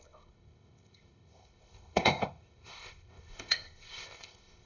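Glassware knocking on a table: a knock about two seconds in, then a sharper clink that rings briefly about a second and a half later.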